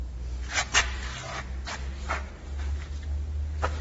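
A few soft scuffs and rustles from someone walking along the truck with a handheld camera, over a low steady hum.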